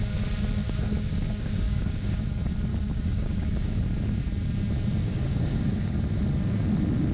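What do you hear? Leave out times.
3DR Solo quadcopter's motors and propellers running steadily in flight, picked up by its on-board camera: a steady high whine with several steady tones over a loud, low rumble.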